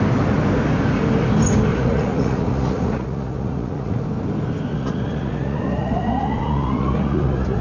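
Japanese-built electric metro train heard from inside the car: steady rumble and hiss of the running train. Over the last two seconds a whine from its traction motors rises in pitch as the train picks up speed.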